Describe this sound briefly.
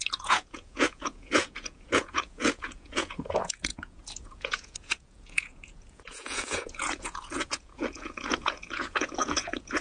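Close-miked chewing of raw shrimp: a steady run of fast, dense mouth clicks.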